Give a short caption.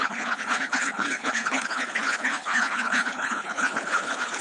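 A large flock of domestic ducks quacking in a dense, overlapping chorus without a break as they crowd round to feed.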